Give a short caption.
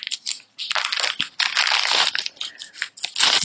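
Thin plastic bag crinkling in the hands as it is opened, in short bursts.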